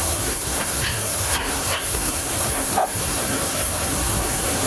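Minced beef and freshly added diced tomato sizzling in a hot wok over medium heat: a steady hiss with a few scattered pops, over a low steady rumble.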